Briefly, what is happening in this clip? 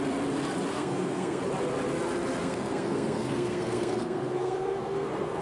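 Historic Formula 1 car engines running at moderate revs on a demo run, their notes overlapping and slowly rising and falling in pitch.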